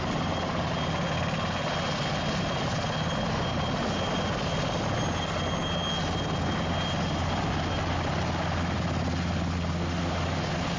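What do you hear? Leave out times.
NH90 military helicopter running on the ground, its twin turboshaft engines and rotors turning: a steady loud rush of rotor and engine noise with a high turbine whine.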